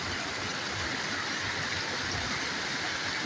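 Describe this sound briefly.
Fast-flowing shallow mountain river rushing steadily, an even wash of water noise.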